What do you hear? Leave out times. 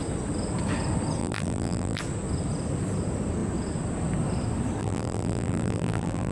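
Insects chirping.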